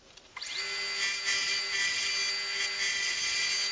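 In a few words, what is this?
wood lathe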